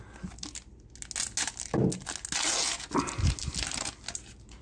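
Foil wrapper of a 2015 Panini Prizm football card pack being torn open and crinkled, with a sharp thump about two seconds in.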